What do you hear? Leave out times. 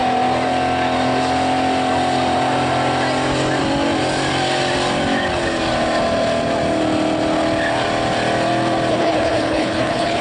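Holden VN SS Commodore's V8 held at high, steady revs through a burnout, the rear tyres spinning and smoking.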